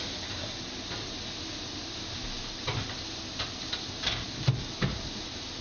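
Food sizzling steadily in a pan while being stirred, with several sharp knocks of the utensil against the pan between about two and a half and four and a half seconds in.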